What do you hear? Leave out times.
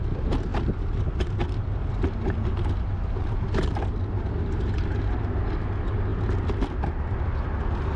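Wind buffeting the microphone as a heavy steady rumble during a bike ride, with frequent small clicks and rattles from the bike on the road.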